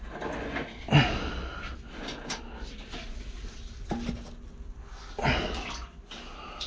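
Water sloshing and splashing in a flooded drain pit as a gloved hand works a drain-cleaning spring through it, with irregular knocks; the loudest splash comes about a second in.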